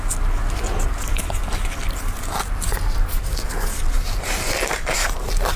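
Close-miked eating sounds: chewing and wet mouth clicks, with a bite into a rolled Peking duck pancake wrap about four and a half seconds in, over a steady low hum.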